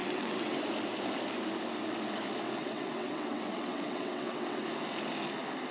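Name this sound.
race cars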